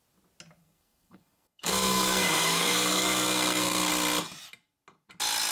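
Cordless drill running under load as it drives a screw into wood, a steady motor whine whose pitch sags slightly as the screw bites. It stops, then runs again in a shorter burst near the end.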